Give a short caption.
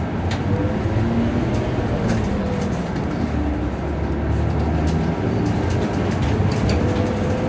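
Nissan Diesel PKG-RA274MAN city bus under way, heard from inside the cabin: a steady diesel engine and drivetrain rumble with a whine whose pitch slowly rises and falls as the bus speeds up and slows.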